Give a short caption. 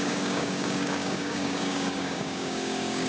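Onboard sound of an ATV engine running while driving, its pitch shifting with the throttle.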